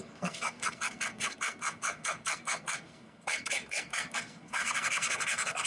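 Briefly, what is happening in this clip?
Extra-fine JoWo #6 fountain pen nib scratching across notebook paper in fast looping and zigzag strokes.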